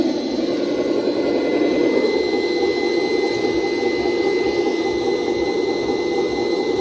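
Electric motors and gearboxes of radio-controlled scale crawler trucks, a Traxxas Defender among them, whining steadily as they climb, cutting off suddenly near the end.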